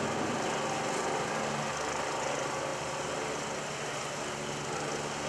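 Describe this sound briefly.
Helicopter hovering low overhead, its rotor and engine running steadily.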